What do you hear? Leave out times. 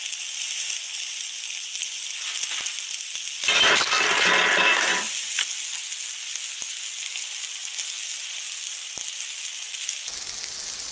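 Beef steak sizzling steadily in a cast iron pan on glowing embers, freshly laid in raw.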